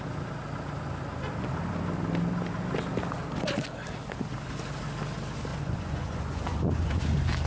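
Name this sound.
car engine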